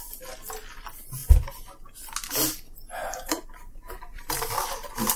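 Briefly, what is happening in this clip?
Eating sounds: a cardboard food box being handled and rustled.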